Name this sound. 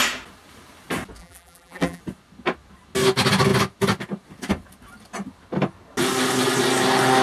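power drill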